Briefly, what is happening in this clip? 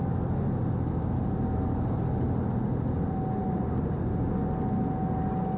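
Canal express boat's diesel engine running steadily at cruising speed: a loud low drone with a faint thin whine above it, and water rushing past the hull.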